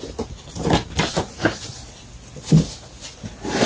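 Packaging being handled as a gift box is unpacked: faint rustles and light clicks, a single thump a little before three seconds in, then louder continuous paper crinkling near the end.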